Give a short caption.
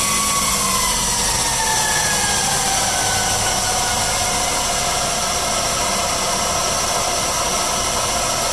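Small CNC lathe turning a brass part, its motor whining steadily and stepping in pitch as the spindle speed changes.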